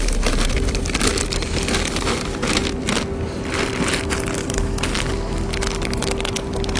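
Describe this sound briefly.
Plastic bag of dry fishing groundbait crinkling and rustling as it is handled and emptied into a plastic bucket.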